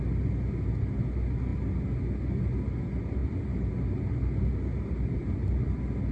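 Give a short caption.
Hotpoint SUTCD97B6PM condenser tumble dryer running a shirts cycle: the drum turning with the laundry tumbling, over a steady, even rumble of motor and fan.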